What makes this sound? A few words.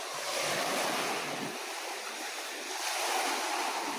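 sea waves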